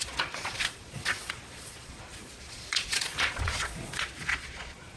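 Pages of a glossy magazine being turned and handled: two short spells of paper rustling and flicking, one just after the start and one about two and a half seconds in.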